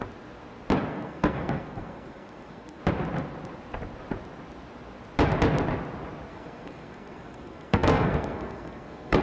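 Aerial fireworks shells bursting: a string of about eight sharp booms, each trailing off in a rolling echo over about a second. The loudest come about halfway through and again about two-thirds of the way in.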